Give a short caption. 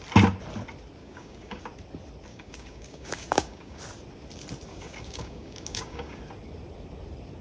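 Scattered light clicks, knocks and rustles of gear being handled and feet moving over leafy ground.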